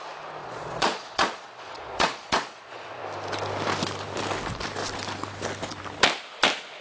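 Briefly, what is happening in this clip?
Handgun gunfire from a practical-shooting stage: about two dozen sharp shots in quick strings, many fired in fast pairs. There are short pauses between the strings as the shooter moves between positions.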